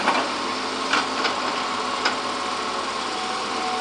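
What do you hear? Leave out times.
Earthmoving machinery working: an excavator, a tractor and dump trucks run steadily, with scattered metallic clanks and an intermittent high squeal.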